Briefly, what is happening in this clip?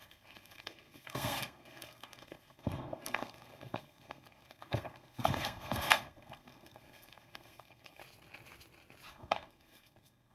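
Hands crumbling and sifting crispy chunks of gym chalk and cornstarch in a bowl: soft powdery crunches and crackles in irregular bursts.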